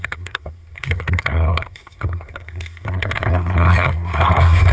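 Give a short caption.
Wind and handling noise on a marker-mounted action camera: a steady low rumble with rustling, broken by short pauses and scattered sharp clicks.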